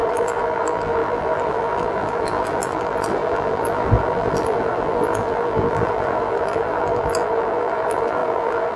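Rad Power Bikes RadMini Step-Thru fat-tyre electric bike riding downhill at speed: a steady whine over a rush of noise, with light rattling ticks. A few low thumps come about three and a half, five and a half and six and a half seconds in.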